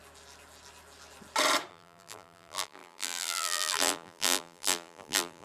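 Cordless drill driving screws into wood: a short run about one and a half seconds in, then a longer run whose motor pitch falls as it loads up, then several quick trigger bursts about half a second apart near the end.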